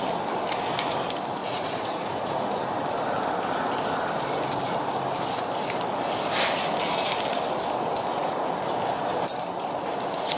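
Small clicks and rustles of gloved hands handling air-compressor valve plates and their steel reed valves, tying the reeds in place with elastic cord, over a steady background noise. The sharpest click comes about seven and a half seconds in.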